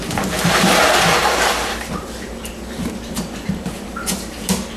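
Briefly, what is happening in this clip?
Cavalier King Charles Spaniel puppies playing among hard plastic toys on a tile floor: scattered light clicks and knocks of plastic balls, plastic slide and claws.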